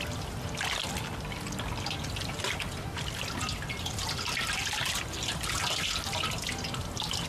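Water splashing, trickling and dripping as a wet microfiber cloth is dunked and wrung out over a steel bowl of water, with the loudest, longest splash near the end.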